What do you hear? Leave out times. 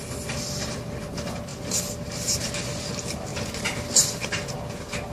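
A pug sniffing and snuffling at a beetle on the carpet in a few short, breathy bursts.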